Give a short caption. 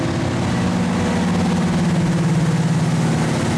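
British Rail Class 55 Deltic diesel locomotive running under power as it hauls a passenger train past, its twin Napier Deltic two-stroke engines giving a steady loud note.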